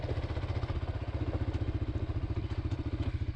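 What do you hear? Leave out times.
A quad ATV's engine running steadily under way on a gravel road, heard close up from the machine, with a broad rushing noise from the chain-link drag it tows over the gravel.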